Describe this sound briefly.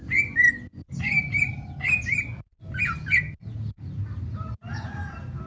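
Greater green leafbird singing.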